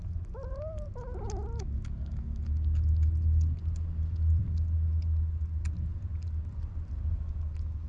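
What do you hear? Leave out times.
Young kittens meowing.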